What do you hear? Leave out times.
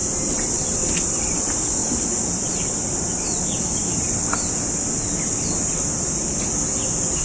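Steady, high-pitched chorus of insects, holding one even pitch throughout, over a low background rumble, with a few faint short chirps scattered through it.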